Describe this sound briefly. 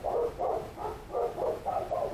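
Big dogs barking outside the house, heard from indoors.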